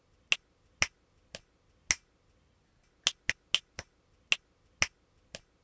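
A rhythmic pattern of short, sharp clicks, about sixteen in all, played in two matching phrases of eight with a pause of about a second between them.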